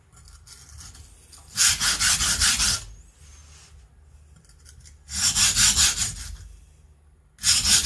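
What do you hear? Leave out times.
Small deba kitchen knife being sharpened on a whetstone: fast back-and-forth scraping strokes of steel on stone in long runs.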